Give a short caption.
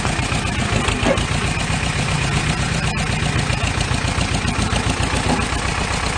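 Small farm tractor's diesel engine running steadily under load while towing a loaded trailer over rough ground, with an even, fast chugging.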